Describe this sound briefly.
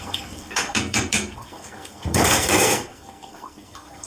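Metal cookware clattering on a gas stove.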